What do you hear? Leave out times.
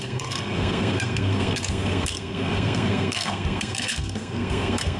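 Metal tongs and clam shells clinking against a steel pan and a serving bowl as spaghetti with clams is plated.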